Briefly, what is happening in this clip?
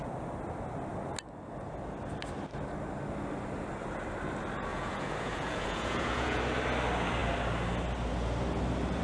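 Outdoor road traffic.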